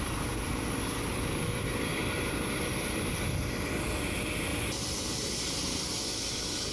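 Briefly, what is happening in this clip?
Turbine helicopter with a ducted fenestron tail rotor running loud and steady on the ground, its main rotor turning before lift-off.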